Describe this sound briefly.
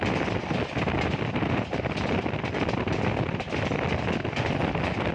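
Train running at speed, heard from an open window.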